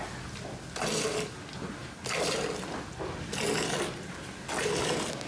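Hand milking a cow: streams of milk squirting into a steel pot in regular spurts, a little over one a second.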